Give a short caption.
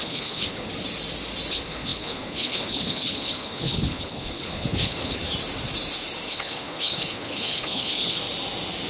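A steady, high-pitched chorus of summer insects.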